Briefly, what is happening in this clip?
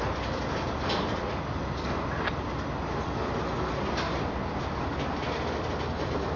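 Freight train cars rolling past close by: a steady rumble of steel wheels on rail with continuous rattle and clatter from the passing tank cars and hoppers.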